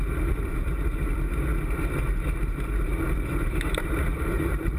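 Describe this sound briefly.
Steady wind rush over a handlebar-mounted camera's microphone, mixed with road-bike tyre noise on asphalt, from riding at speed.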